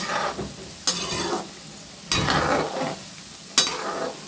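Methi pakoras sizzling as they deep-fry in hot oil in a metal kadai, stirred with a slotted spoon. The spoon gives three sharp metal clinks against the pan, one near the start, one about a second in and one near the end, each followed by a swish of oil.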